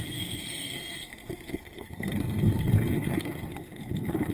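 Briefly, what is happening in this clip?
A scuba diver breathing through a regulator underwater.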